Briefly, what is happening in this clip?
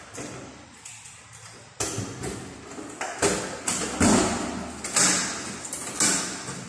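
Keys and a door lock being worked.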